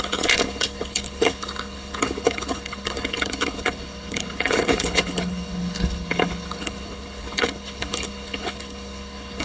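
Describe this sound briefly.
Irregular small clicks and light metallic clatters from a screwdriver, small screws and a sheet-metal chassis being handled during disassembly.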